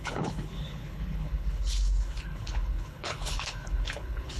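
Clear plastic garment packaging crinkling and rustling as packed nighties are handled, a few brief crackles over a low steady hum.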